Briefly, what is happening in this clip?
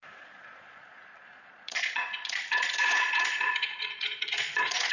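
Small hard balls rolling and clattering down wooden marble-run tracks and a wooden spiral.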